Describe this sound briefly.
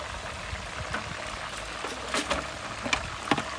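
Metal tongs clicking against the pan and an aluminium foil tray as cooked chicken is lifted out.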